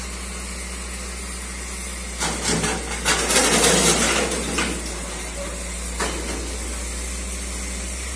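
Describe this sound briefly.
Diesel engine of a crane truck running steadily, powering a hydraulic orange-peel grab handling scrap metal.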